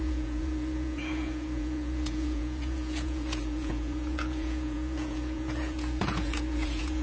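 Small cardstock pieces being handled and pressed down on a wooden craft table: a few light taps and a sharper double tap about six seconds in, over a steady low hum.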